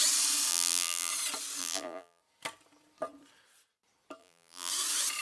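Cordless drill running under load, boring a hole through a galvanized steel pipe seated in a plastic D-handle grip, for about two seconds. A few short knocks follow, then the drill starts boring again near the end.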